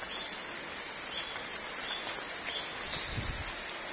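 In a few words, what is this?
insect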